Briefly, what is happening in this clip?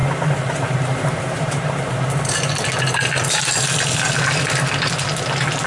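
Two eggs frying in oil in a white nonstick frying pan, sizzling over a steady low hum.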